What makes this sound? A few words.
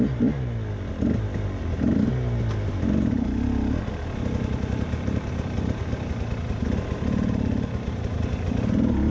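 dirt bike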